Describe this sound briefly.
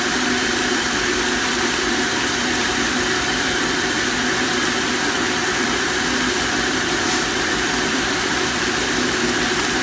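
A steady hum and hiss of a running appliance fan or small motor.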